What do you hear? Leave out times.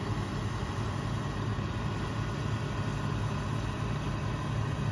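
Bizon Z056 Super combine harvester's SW-400 six-cylinder diesel engine running steadily under load while the combine harvests wheat.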